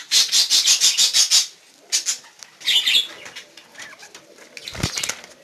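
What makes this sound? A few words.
budgerigar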